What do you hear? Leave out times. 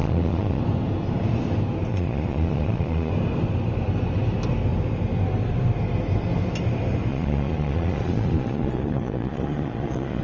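Car interior noise while driving: a steady rumble of engine and tyres on the road.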